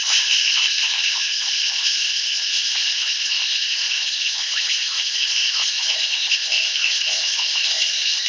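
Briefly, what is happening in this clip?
Night chorus of frogs and insects: a dense, steady mass of rapid high chirping and trilling over a constant high tone.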